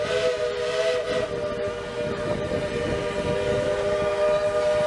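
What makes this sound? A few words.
train whistle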